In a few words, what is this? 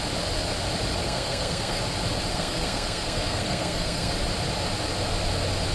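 ambience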